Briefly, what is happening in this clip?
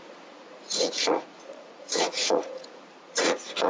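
Chef's knife slicing small tomatoes on a wooden cutting board.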